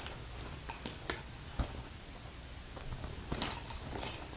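Wooden pencils clicking against one another as a hand sorts through a loose pile of them: scattered light clicks, with small clusters about a second in and again around three and a half seconds in.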